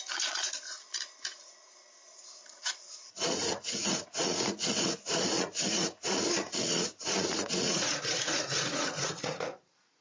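Hand saw cutting through an oak beam in a miter box, in steady back-and-forth strokes about two to three a second, stopping suddenly near the end. A few light clicks and scrapes come before the sawing starts.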